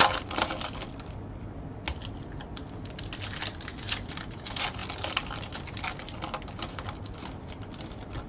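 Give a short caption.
Foil trading-card pack wrappers crinkling and tearing open, with cards clicking and sliding against each other as they are flipped through by hand. A string of small irregular clicks runs throughout.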